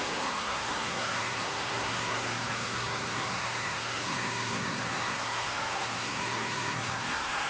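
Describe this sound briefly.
DeWalt XR compact brushless reciprocating saw running steadily at full speed, its blade cutting through a wooden 4x4 post with six screws driven into it.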